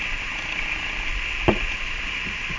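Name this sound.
background noise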